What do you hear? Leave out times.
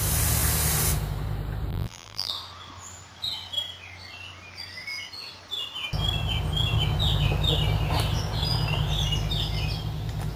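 Woodland birds singing, a steady run of quick chirps and whistles.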